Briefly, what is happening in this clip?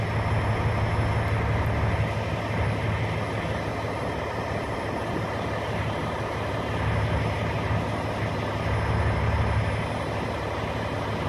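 Carrier Transicold XTC trailer refrigeration unit running steadily: its diesel engine and fans, with a low hum that swells slightly now and then.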